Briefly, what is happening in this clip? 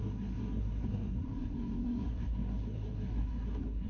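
Radio-controlled scale CAT 336D excavator working, its motors giving a steady loud drone over a low rumble, with a hum that swells in stretches and a few faint clicks.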